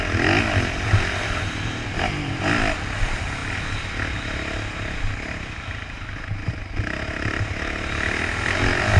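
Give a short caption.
Motocross dirt bike engine revving up and down as it is ridden along the track, heard from the rider's helmet camera with constant wind rumble on the microphone.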